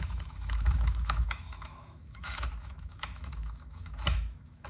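Irregular light clicks and rattles of a chainsaw chain being worked through by hand, its links knocking on the bar and the saw body, with one sharper click about four seconds in. The chain's teeth are sticking down in the bar's track.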